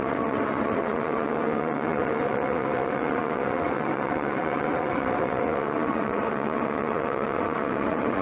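Case 1150M crawler dozer's diesel engine running steadily under load as the blade pushes dirt, heard from inside the cab.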